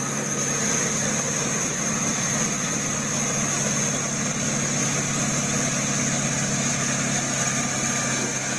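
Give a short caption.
Diesel engine of a Wirtgen WR 2000 soil stabilizer running steadily under way: an even low drone with a steady high whine above it.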